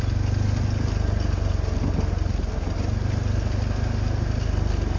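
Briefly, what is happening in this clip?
ATV engine running under way on a rough dirt trail.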